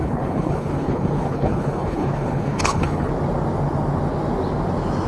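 Low, steady drone of a passing container ship's engines carrying across the river, with a single sharp click about halfway through.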